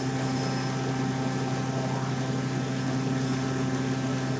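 Steady mechanical hum of food-processing plant machinery, a constant low drone, with a single sharp knock at the very start.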